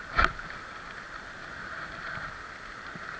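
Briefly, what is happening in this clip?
Steady hiss of flowing creek water.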